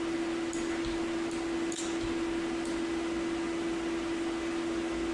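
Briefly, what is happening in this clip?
Steady electrical hum and hiss of the recording setup, with about four faint computer-mouse clicks spread through it.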